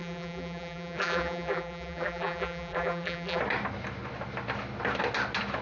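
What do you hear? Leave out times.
Scattered small clicks and taps of a screwdriver and small stainless screws being handled on a pickup's steel bed while a fuel filler cap is screwed down.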